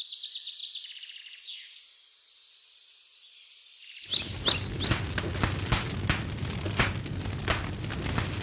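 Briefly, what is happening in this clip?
Birds chirping and trilling in quick, high calls.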